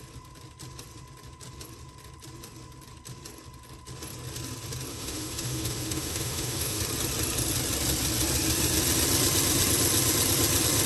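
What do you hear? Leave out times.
Powered-up Lego Technic model of the BMW S65B40 V8 with 32 valves and four camshafts, its plastic pistons, valve train and gears clattering as it turns.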